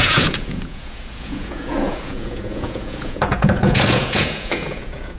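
Hand-tool work on a metal door strike plate in a wooden frame as the strike is reset to fit the latch. A short scraping burst at the start, then a quick cluster of sharp knocks and scrapes about three and a half seconds in, with a few single clicks after.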